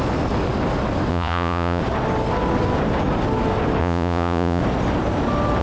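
Steady engine and rushing wind noise from a 1978 Cessna 172's four-cylinder engine and airframe as the plane rolls down the runway.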